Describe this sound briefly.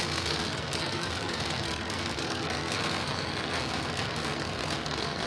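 Raptor rocket engines of a Starship prototype firing during a test-flight ascent: a steady, even rushing noise with a deep rumble underneath.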